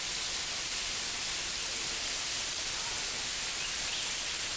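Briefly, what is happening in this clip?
Steady hiss of a tall, thin waterfall pouring down a cliff face, with a few faint high chirps now and then.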